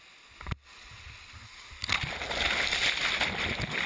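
Kayak running a whitewater drop: a single sharp knock close to the microphone about three-quarters of a second in, then the loud rush of whitewater breaking over the boat and camera, building from about two seconds in.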